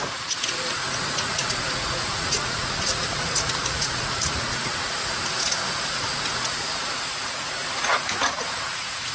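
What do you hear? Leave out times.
Irregular metallic clinks and taps of hand tools and bolts against engine parts during removal of the starter, over a steady low hum from the workshop.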